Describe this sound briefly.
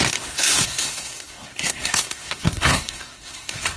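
Footsteps crunching through dead dry grass and brush.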